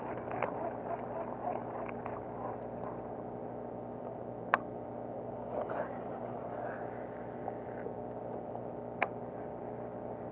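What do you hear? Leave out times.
A steady mechanical hum, like a distant engine or motor running.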